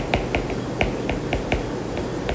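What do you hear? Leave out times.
Stylus tip tapping on a tablet's glass screen while handwriting.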